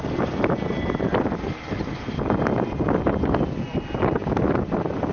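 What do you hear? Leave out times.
Wind buffeting the microphone in gusts, over the faint steady drone of a radio-controlled model aircraft's engine flying overhead.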